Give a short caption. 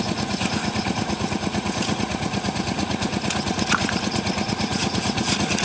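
A small engine drones steadily throughout, over scattered clicks and thuds from a hoe chopping into wet clay soil.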